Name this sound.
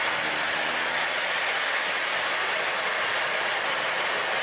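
tractor engine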